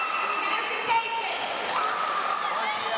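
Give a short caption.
A group of girls' voices shouting and chanting a cheer, echoing in a gym, with scattered claps and thumps.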